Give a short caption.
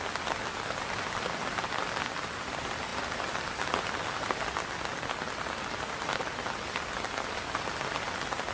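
Steady rain falling on a surface: a constant hiss of many small drop impacts, even in level throughout.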